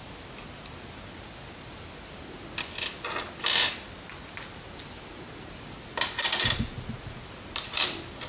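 Tiny plastic miniature toy pieces being handled and set down: faint light clicks and taps against a small plastic plate and the tabletop, in short clusters about two and a half, three and a half, six and a half and seven and a half seconds in.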